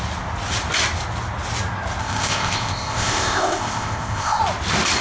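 Deflated vinyl inflatable being pulled across concrete, crinkling and scraping in sharp rustles about a second in and again near the end, over a steady low hum.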